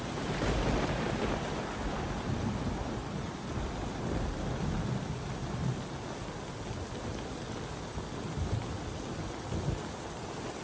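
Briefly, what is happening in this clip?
Thunderstorm: rain falling steadily.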